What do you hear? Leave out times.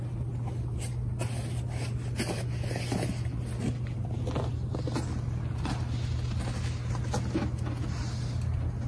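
Rabbits feeding from a bowl and moving about on a wooden hutch floor: scattered small clicks and scuffles.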